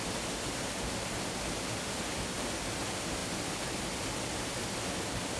Soundscapes > Nature
First plunge pool at the Loup of Fintry, very strong and wide waterfall. Recorded in ORTF using Line Audio CM4's.
falls, field-recording, nature, river, stream, water, waterfall, waterfalls